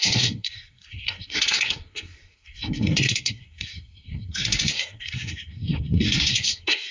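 Ratchet chain binder being cranked to tighten a tie-down chain that is coming under tension: each stroke of the handle gives a quick run of ratchet clicks, five strokes about a second and a half apart.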